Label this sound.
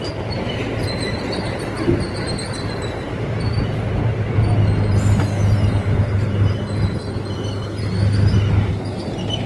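armoured vehicle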